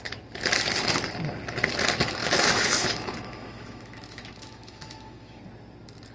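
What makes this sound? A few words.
plastic bag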